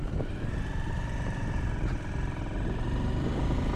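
Motorcycle engine running as the bike pulls out and rides along the road, with a heavy low rumble.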